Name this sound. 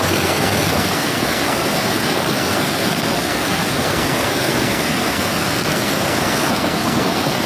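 stream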